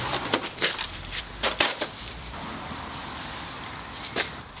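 Cardboard box and packaging being handled: a quick run of knocks, clicks and rustling, then quieter rustling with one more click near the end.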